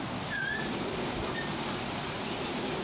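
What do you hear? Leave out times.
Basenji giving short, high whines while playing with another dog.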